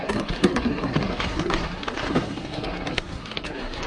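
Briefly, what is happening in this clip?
Mountain bike descending a dirt forest singletrack: tyres rumbling over the trail with the bike rattling and knocking over bumps, and wind buffeting the microphone.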